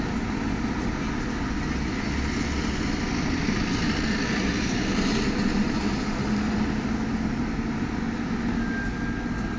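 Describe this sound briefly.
Downtown street traffic heard from a moving bicycle.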